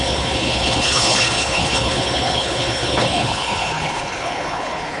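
Table saw running, its blade cutting through wooden stock held in a crosscut sled about a second in. The saw is switched off about three seconds in, and its whine falls steadily as the blade spins down.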